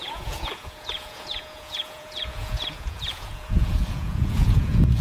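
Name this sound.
bird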